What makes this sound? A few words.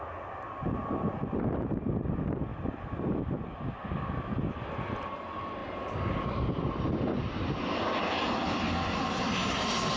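jet airliner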